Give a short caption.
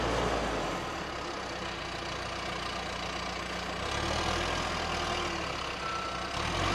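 Backhoe loader's diesel engine running as it pushes snow.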